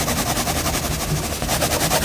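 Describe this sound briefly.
Mechanical pencil scratching on sketchbook paper.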